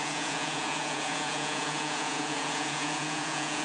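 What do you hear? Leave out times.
A pack of Raket two-stroke racing kart engines buzzing together at racing speed, a steady, even drone.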